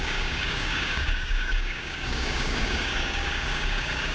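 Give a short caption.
Go-kart engine running hard on track, its pitch rising and falling with speed, with a heavy low rumble of wind on the helmet-mounted camera.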